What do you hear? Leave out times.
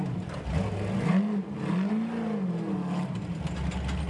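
Off-road race buggy engines revving up and dropping back again and again as the cars pick their way through a rocky wash.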